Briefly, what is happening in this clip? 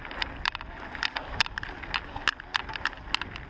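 Mountain bike ridden fast down a rough dirt trail: a dense, rapid rattle of clicks from the bike jolting over the ground.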